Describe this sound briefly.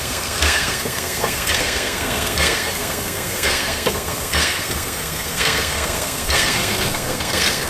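Small tank steam locomotive running under steam, its exhaust chuffing in a steady rhythm with a hiss of steam, over a continuous low rumble and clatter of the wheels on the track.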